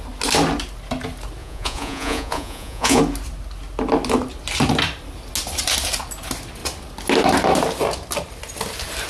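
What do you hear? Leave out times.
A terrier pawing and nosing a jar of dog peanut butter across a wooden table: a run of irregular knocks, scrapes and rattles of the jar.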